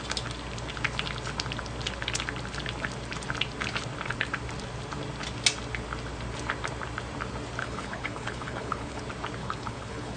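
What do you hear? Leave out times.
Stew bubbling in an earthenware pot: many small irregular pops and ticks of bursting bubbles over a low steady hum.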